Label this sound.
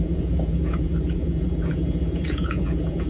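drinking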